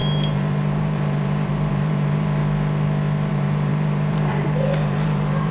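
Steady low electrical hum from the repair bench, unchanging throughout. One short high beep sounds right at the start.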